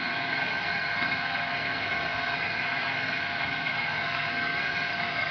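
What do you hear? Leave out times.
Vertical milling machine running steadily with a 3/8-inch end mill cutting a slot in a faceplate on a rotary table, a constant mechanical whine.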